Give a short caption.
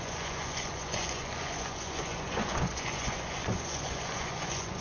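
Hands squeezing and kneading a ground-meat meatloaf mixture in a stainless steel bowl: irregular soft knocks and clicks as fingers hit the bowl, over a steady low hum.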